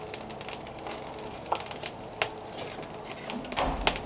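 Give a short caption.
Knocks and clatter of a cast-iron grill grate and cookware being handled over a cinder-block firebox.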